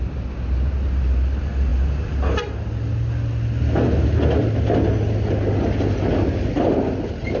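A medium tour bus drives slowly off a ferry's steel-grating ramp with its engine humming steadily. There is a sharp knock about two and a half seconds in. From about four seconds in, the wheels rattle and clank over the steel grating as the bus passes close by.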